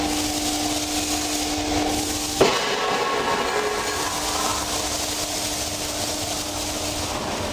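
T-BREAK M scrap crusher working on aluminium alloy rims: a steady machine hum under grinding, rubbing metal noise, with one loud metallic clang about two and a half seconds in that rings on briefly. The hum stops near the end.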